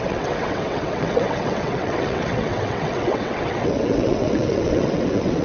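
Stream water running steadily over rocks, an even rushing babble that turns duller about three and a half seconds in.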